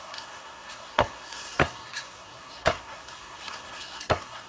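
A basketball bouncing on an asphalt driveway: four sharp bounces at uneven gaps of about a second.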